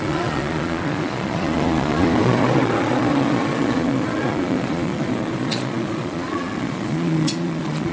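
Road traffic: a motor vehicle's engine running past, louder around one and a half to two and a half seconds in, with two light clicks near the end.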